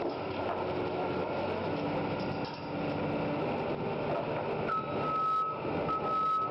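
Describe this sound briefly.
CAT 320D hydraulic excavator working a pulverizer attachment on a reinforced concrete roof canopy: its diesel engine running under load, with concrete crunching and rubble falling.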